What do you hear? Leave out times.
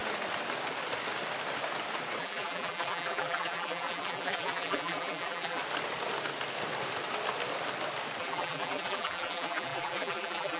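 Model trains running on the layout's track: a steady rattling hiss of wheels and motors that grows slowly louder as the trains come by, with an odd sharp click.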